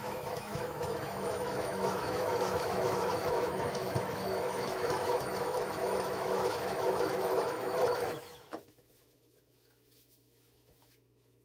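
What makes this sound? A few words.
stick blender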